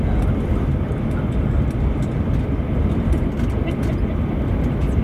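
Cabin noise aboard an Airbus A321 taxiing with its CFM56-5B engines at idle: a steady low rumble with scattered light clicks.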